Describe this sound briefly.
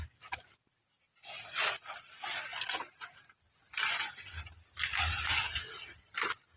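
Maize leaves being stripped by hand from the stalks: dry and green leaves rustling and tearing in repeated bursts with sharp cracks, separated by short pauses.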